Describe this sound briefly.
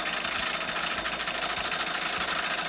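Vetus marine diesel engine running at idle, just started, heard close up in the open engine room: a loud, steady, fast mechanical clatter.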